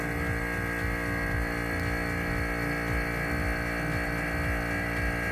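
Vacuum pump running with a steady hum, pumping down a vacuum chamber.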